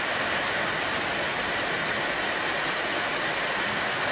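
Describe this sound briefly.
Steady rain falling on the leaves of trees, an even, unbroken hiss.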